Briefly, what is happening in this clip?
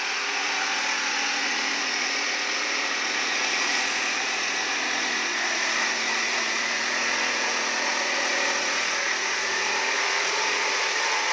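Corded electric jigsaw running steadily, its blade cutting lengthwise through a wooden door panel.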